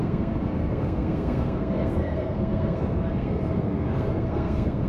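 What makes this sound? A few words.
bus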